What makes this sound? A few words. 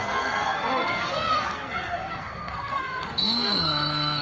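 whistle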